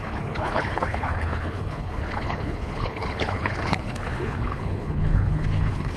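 Wind rumbling on the microphone, with the clicks and whir of a Shimano Caenan baitcasting reel being cranked to reel in a hooked fish.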